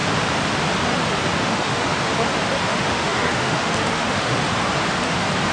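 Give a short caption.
Steady, even rushing noise that does not change.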